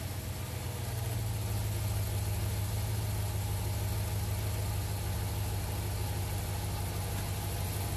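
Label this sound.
truck engine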